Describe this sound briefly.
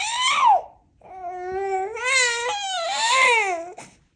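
Young baby fussing and crying in a run of short, wavering high-pitched wails with brief pauses: irritated crying while straining to roll over from its tummy.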